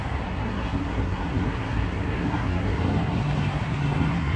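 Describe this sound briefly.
Steady road traffic noise from a busy parkway.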